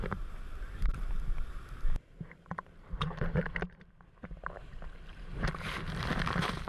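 Wind rumbling on the camera microphone with a few knocks, then, after a sudden cut about one and a half seconds in, water splashing and sloshing over a camera at the surface of the surf. The splashing comes in broken bursts that grow denser near the end as spray washes over the lens.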